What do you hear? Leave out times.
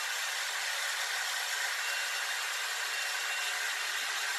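Handheld electric power tool cutting into a concrete floor: a steady, loud grinding noise with a high motor whine.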